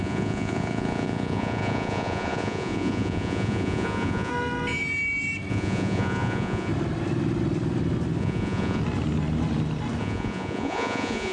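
Many motorcycles riding past in a parade, their engines running together in a dense din. Horns honk several times about a third of the way in. Near the end, engine pitch rises and falls repeatedly as bikes rev and pass close.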